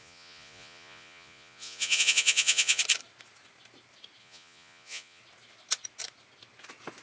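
Ratchet wrench clicking rapidly, about a dozen clicks in just over a second, while loosening the camshaft bearing-cap nuts on a BMW M44 engine, followed by a few single light metallic clicks.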